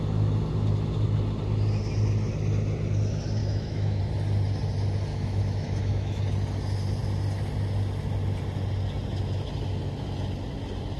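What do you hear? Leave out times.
Punni back-to-back multi-crop thresher running steadily under load.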